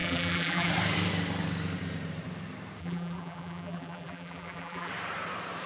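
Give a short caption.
A car drives past on the road.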